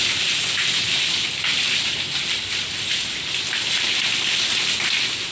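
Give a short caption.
A jet of water spraying against a concrete ceiling slab and splashing down, a steady hiss with scattered splatter, as the newly cast slab is soaked to cure it.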